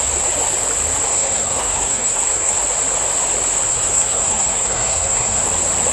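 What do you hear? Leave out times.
Steady, unbroken high-pitched trilling of a summer insect chorus, such as crickets or katydids, over the low rush of the stream's running water.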